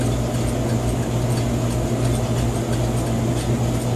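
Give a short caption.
Sessions electric clock running with a replacement phenolic gear: a steady motor hum with a fast, faint ticking from the movement.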